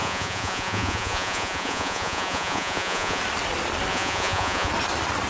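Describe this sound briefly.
Heavy rain pouring steadily onto a wet street, a dense, even hiss with no let-up.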